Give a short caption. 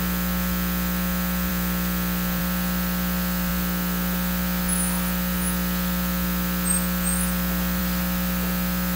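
Steady low electrical mains hum.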